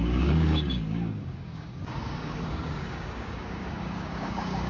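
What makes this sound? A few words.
car engine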